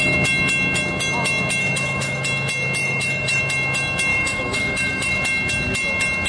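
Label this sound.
crossing bell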